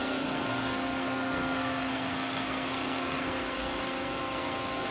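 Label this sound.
hydraulic pump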